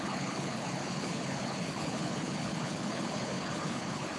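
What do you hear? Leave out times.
1982 Chevrolet El Camino's engine idling steadily.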